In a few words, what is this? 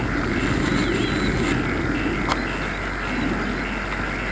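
bird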